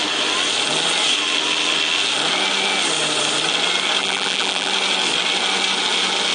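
A steady, faint mechanical drone over an even hiss. Its low hum steps up slightly in pitch about a half and two seconds in, then holds, and the sound cuts off abruptly near the end.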